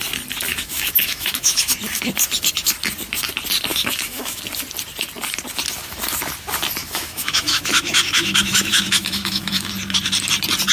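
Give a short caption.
Pug puppies playing and wrestling: soft scuffling and snuffling with many small clicks.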